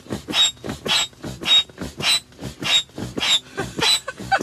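Air mattress being blown up by mouth: a steady rhythm of breaths, a sharp blow into the valve and a quick intake in turn, about one in-and-out a second. A few short squeaks near the end.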